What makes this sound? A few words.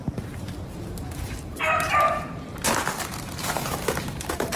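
animal call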